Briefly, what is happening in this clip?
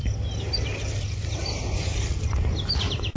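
Small birds chirping in short high notes over quiet outdoor background.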